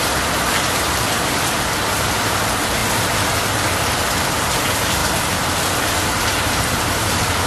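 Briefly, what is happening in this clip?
Steady heavy rain pouring onto leafy trees, with water streaming off a roof edge.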